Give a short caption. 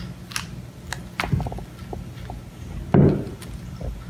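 Scattered soft taps and clicks from a cat's paws and a feather wand toy on a hardwood floor as the cat plays.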